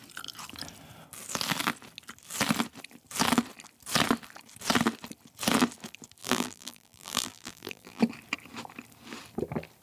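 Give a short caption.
Raw chodang sweet corn eaten straight off the cob, close-miked.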